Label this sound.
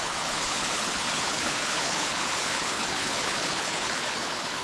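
stream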